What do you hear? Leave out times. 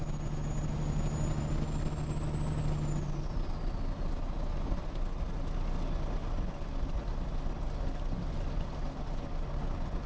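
Peterbilt 379 semi truck cruising under load: a steady diesel drone with a faint high whistle over it, mixed with tyre and road noise.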